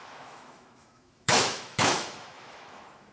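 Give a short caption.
Gunshots on a firing line: about twenty sharp reports in uneven clusters, too close together for one bolt-action rifle, so more than one gun is firing.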